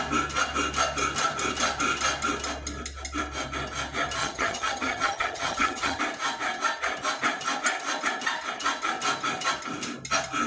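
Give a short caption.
Hand file rasping back and forth across cast aluminum, smoothing the freshly ground drawer opening of a skull air cleaner.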